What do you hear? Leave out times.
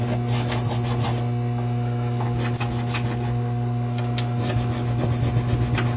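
A hard sharpening stone rubbed back and forth by hand over the tops of steel percussion-cap nipples clamped in a bench vise, smoothing them after they have been filed down. The scraping rub is broken by several sharp clicks of the tool against the metal.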